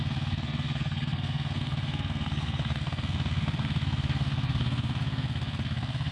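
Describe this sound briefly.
Diesel farm tractor engines running steadily on a forest track.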